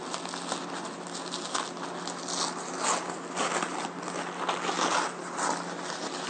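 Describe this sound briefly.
Plastic poly mailer bag crinkling and tearing as it is pulled open by hand: irregular crackles and rustles.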